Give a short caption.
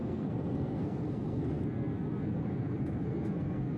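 Steady cabin noise of a jet airliner in flight, heard from inside the cabin: the engines and the airflow make an even, deep, unbroken drone that doesn't change.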